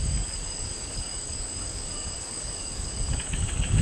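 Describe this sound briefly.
Night chorus of insects such as crickets.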